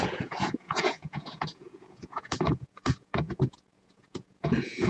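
Hands handling a cardboard box: irregular light clicks, taps and short rustles, quiet for a moment before a denser rustle near the end.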